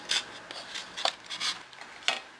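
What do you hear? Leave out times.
Plastic takeout containers shifted and rustled on a tabletop.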